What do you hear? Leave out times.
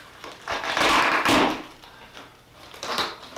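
Large corrugated cardboard shipping box being handled and pulled apart: cardboard rustling and scraping.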